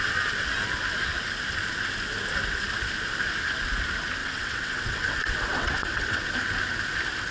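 Steady hiss of running water at a splash play structure, with a few sharp knocks a little past five seconds and again about six seconds in.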